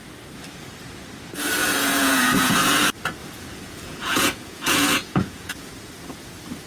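Cordless drill driving wood screws through a thin metal lantern base into a wooden board: one run of about a second and a half, then two short bursts a little later as the screw is snugged down.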